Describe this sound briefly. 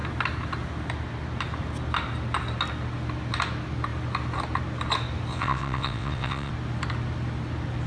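Light, irregular metallic clicks as the camshaft variator and timing chain are handled and fitted by hand on the engine's cylinder head, over a steady low hum.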